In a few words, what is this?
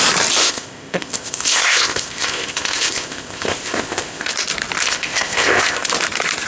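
wrapping paper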